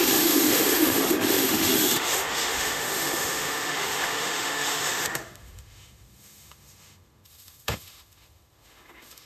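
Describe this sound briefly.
A pressure washer spraying water onto a car, a steady hiss with a faint whine.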